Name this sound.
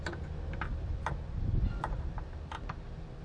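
starter motor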